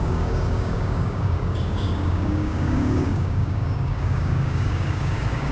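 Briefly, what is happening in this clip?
Vespa scooter engine running under way, mixed with a steady low wind rumble and road and traffic noise.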